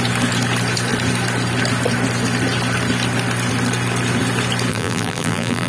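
Stock water running slowly into a fry tank, a faint steady trickle with small ticks and drips, over a low steady hum.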